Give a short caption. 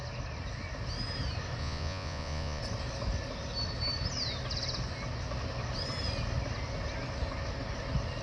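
Distant ALCO RSD-39 diesel locomotive running as it slowly approaches, a steady low rumble.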